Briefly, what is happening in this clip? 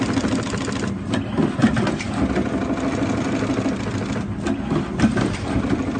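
Automatic flat-cable cut, strip and crimp machine running: a steady mechanical clatter.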